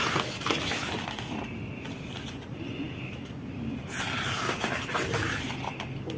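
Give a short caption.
Pages of a paperback book being handled and turned by hand, paper rustling and sliding under the fingers.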